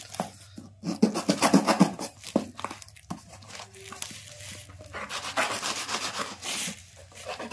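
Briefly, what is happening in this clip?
Packing tape pulled off its roll in three rasping bursts, with hands rubbing and pressing it onto corrugated cardboard wrapped around a PVC pipe.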